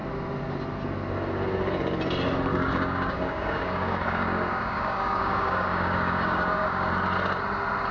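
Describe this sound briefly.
Fishing boat's engine running steadily with a low, even drone.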